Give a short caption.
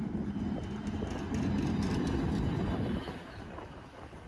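PCC streetcar passing close by.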